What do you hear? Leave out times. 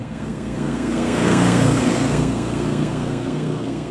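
A motor vehicle passing by.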